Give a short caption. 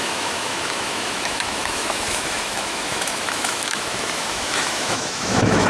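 A steady hiss of background noise.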